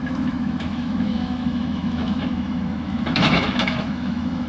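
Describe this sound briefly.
Hyundai 220 crawler excavator's diesel engine running steadily while digging, with many short sharp clanks and knocks as the bucket bites into and scrapes the dry earth, coming in irregular clusters.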